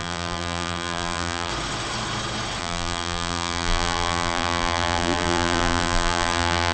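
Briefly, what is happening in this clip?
Pickup truck engine running while its front winch reels in the cable, dragging the truck and its off-road caravan forward because the mud-clogged tyres cannot get traction.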